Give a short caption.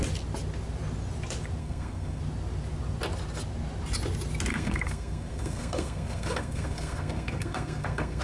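Scattered clicks, taps and light rattles of hands handling cables, connectors and parts inside an open desktop computer's metal case.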